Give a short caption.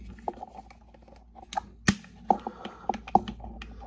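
AAA batteries being pushed into the spring terminals of an electric pepper grinder's plastic battery holder: irregular clicks and rattles of batteries against plastic.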